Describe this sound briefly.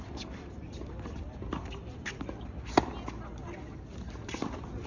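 Tennis ball being hit back and forth in a baseline rally.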